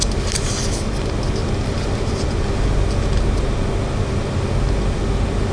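Steady low background rumble, with brief papery rustles of a small instruction booklet's pages being handled about half a second in and again near the end.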